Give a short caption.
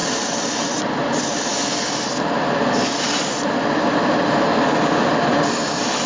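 Clear coat being sprayed in about twenty short bursts of hiss, each starting and stopping abruptly.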